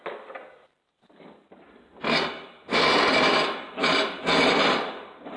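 Riding-mower cutting deck scraping and dragging across the garage floor as it is shoved under the tractor, in several loud pushes starting about one and a half seconds in, after lighter knocks and rustling.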